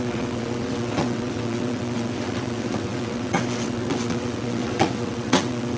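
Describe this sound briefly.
Light, irregular clicks and taps from hands knotting strips of cut T-shirt fabric on a tabletop, over a steady low hum.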